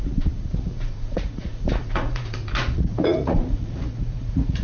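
Handling noise from a corded handheld microphone as it is passed from hand to hand and set down: scattered soft knocks, rubs and clicks over a steady low hum.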